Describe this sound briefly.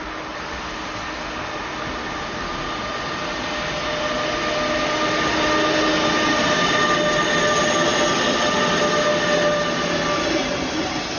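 DB Class 146 electric locomotive and double-deck regional coaches rolling slowly past along the platform.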